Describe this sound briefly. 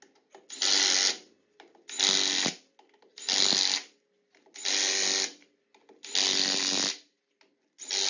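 Light metallic clinking of parts being handled at a truck wheel hub, with one sharp clink.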